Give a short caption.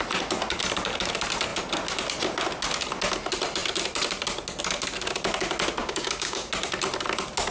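Continuous fast typing on a full-size Thinkway Tochef mechanical keyboard with silent red switches: a dense stream of muted key clicks, struck fairly firmly and bouncily.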